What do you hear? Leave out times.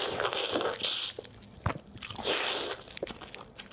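Close-miked sounds of peeling and eating raw shrimp: a steady run of small clicks and wet chewing.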